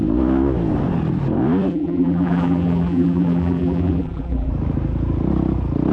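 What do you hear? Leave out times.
Yamaha YZ-F four-stroke motocross bike engine, heard close up from the riding bike, revving hard and backing off over and over as it is ridden round a dirt track, its pitch rising and falling with each throttle change.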